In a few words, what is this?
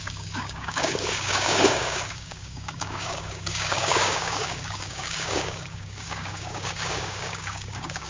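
water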